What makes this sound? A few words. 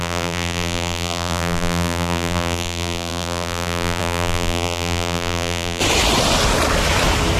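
waves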